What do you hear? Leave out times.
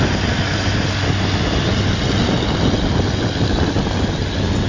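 John Deere 9420 tractor's 450 hp diesel engine running steadily under load while it pulls an air seeder through stubble.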